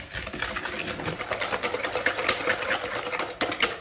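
Wire balloon whisk beating eggs and sugar in a plastic mixing bowl: fast, even clicking and swishing as the wires strike the bowl's sides.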